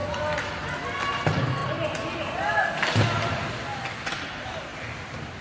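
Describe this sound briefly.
Ice hockey game in an echoing indoor rink: voices calling and shouting across the ice.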